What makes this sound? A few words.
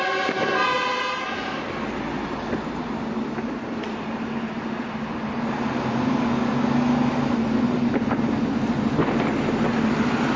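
fire engine siren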